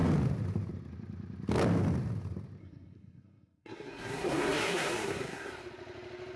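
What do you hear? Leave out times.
Yamaha MT-07 parallel-twin engine idling with a series of quick throttle blips, each rising sharply and falling back, about six in all. The recording changes abruptly a few times as different clips follow one another.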